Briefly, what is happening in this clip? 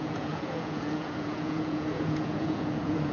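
A 652-ft bulk carrier passing close by.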